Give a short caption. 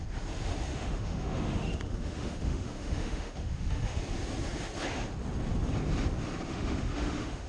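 Wind buffeting the microphone together with a snowboard's base and edges hissing and scraping over firm spring snow as it carves downhill, the noise swelling and easing with the turns.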